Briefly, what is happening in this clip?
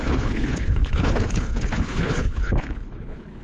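A Norco Fluid mountain bike riding fast down a dirt trail: tyres rolling over dirt and gravel, and the bike rattling and knocking over bumps.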